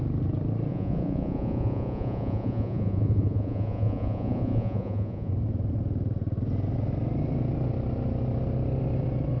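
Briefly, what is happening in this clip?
Honda 400EX sport quad's single-cylinder four-stroke engine running while riding, its engine speed rising and falling repeatedly with the throttle.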